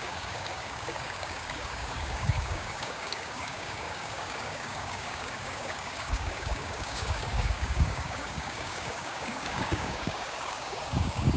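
Swollen creek floodwater rushing steadily past, with a few short low thumps and rumbles about two and a half seconds in, around the middle and again near the end.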